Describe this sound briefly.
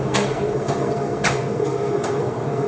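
Beko WDC7523002W washer-dryer tumble-drying: a steady hum of the drum motor and drying fan as the clothes turn over in the drum, with scattered light clicks and knocks.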